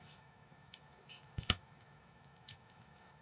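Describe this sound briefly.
Plastic building bricks clicking as they are fitted and pressed together by hand.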